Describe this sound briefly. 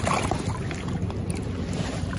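Water splashing and sloshing as a netted Atlantic salmon is held in a landing net in shallow river water for release. Irregular splashes sound over a steady rushing background.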